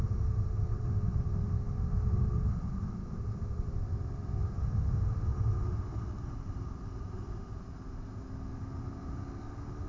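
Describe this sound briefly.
Motorcycle riding: a steady low rumble of engine and wind on the bike's camera microphone.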